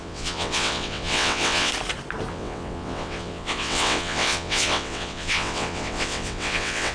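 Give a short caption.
Thin plastic bags crinkling as they are handled and opened, in irregular bursts.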